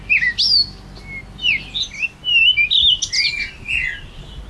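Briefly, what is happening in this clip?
Small birds chirping, a busy run of short, quickly rising and falling high notes that keeps on all the way through.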